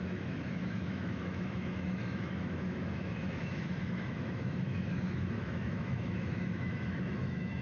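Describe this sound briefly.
Double-stack intermodal freight cars rolling past: a steady low rumble of steel wheels on the rails, with a high wheel squeal that comes and goes.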